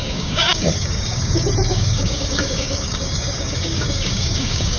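Chicken pieces deep-frying in oil in an iron kadai, a steady sizzle. A brief pitched call sounds faintly less than a second in.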